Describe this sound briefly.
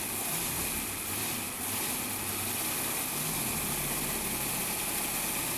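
383 small-block Chevrolet V8 (a stroked 350) with a solid roller cam, being run for the first time, idling steadily.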